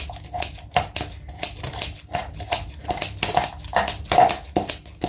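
Kitchen scissors snipping chopped red onion inside a plastic jug: quick repeated snips, about three or four a second.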